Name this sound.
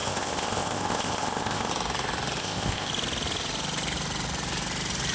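car engine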